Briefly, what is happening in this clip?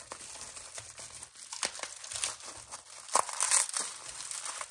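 Plastic packaging and bubble wrap crinkling and tearing as they are cut open with a utility knife and pulled off by hand.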